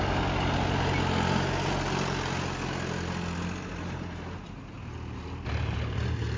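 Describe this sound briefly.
Diesel tractor engines of a Sonalika DI 42 RX and a Mahindra Yuvo 475 DI running steadily as they pull loaded trolleys.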